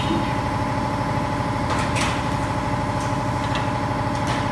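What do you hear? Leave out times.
Tire-shop work.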